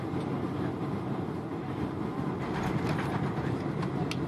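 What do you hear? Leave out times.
Cabin noise inside a Boeing 747-400 landing.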